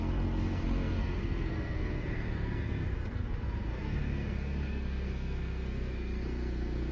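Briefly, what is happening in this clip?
Honda CRF250L's single-cylinder four-stroke engine running while riding, its pitch rising and falling with the throttle.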